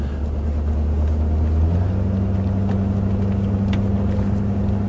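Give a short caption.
Cabin sound of a 1984 Cadillac Eldorado Biarritz convertible under way: engine hum and road noise.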